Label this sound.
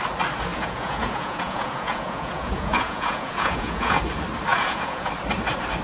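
paintbrush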